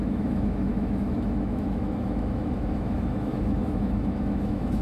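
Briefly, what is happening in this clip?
Solaris Urbino 18 III articulated city bus standing with its diesel engine idling: a steady low hum.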